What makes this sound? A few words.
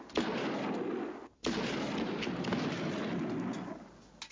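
gunshot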